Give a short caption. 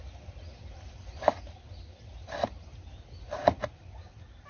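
A chef's knife cuts through a tomato on a wooden cutting board, about five sharp cuts.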